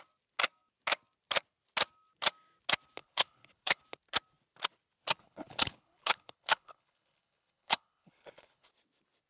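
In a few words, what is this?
gunshot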